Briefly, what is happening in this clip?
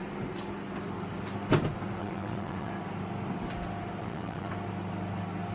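Panasonic inverter microwave oven running while it heats a mug of water.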